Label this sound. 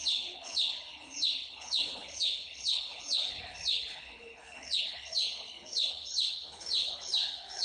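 bird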